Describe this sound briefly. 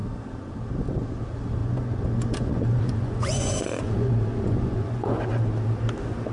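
Hands working a tool inside a cabinet.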